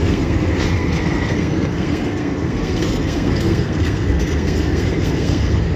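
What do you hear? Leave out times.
Freight tank wagons rolling slowly past at close range.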